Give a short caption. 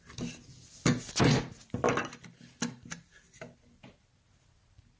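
Bench chisel chopping and paring a shallow mortise in pine.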